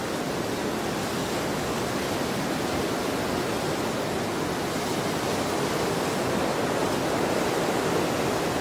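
Steady rushing ambience of wind and surf, with no distinct events, swelling a little about six and a half to seven and a half seconds in.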